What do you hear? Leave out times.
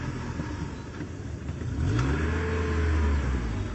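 A car engine running and revving as a vehicle pulls away.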